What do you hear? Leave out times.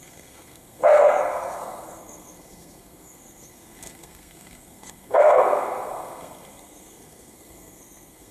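European roe deer barking.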